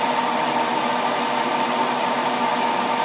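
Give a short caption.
TIG welding arc on a steel generator tray, a steady hiss with a hum, as stitch welds are laid along its edge.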